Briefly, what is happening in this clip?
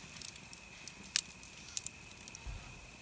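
Wood campfire crackling faintly: a few sparse sharp pops and snaps, over a faint steady high tone.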